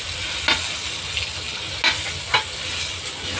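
Butter sizzling in a metal wok as it melts, stirred with a metal spoon that clinks sharply against the pan three times.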